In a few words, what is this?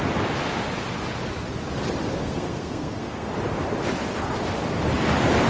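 ocean waves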